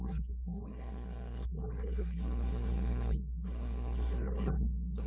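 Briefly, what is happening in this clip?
Steady low electrical mains hum with a buzzy edge, dropping and rising in level a few times.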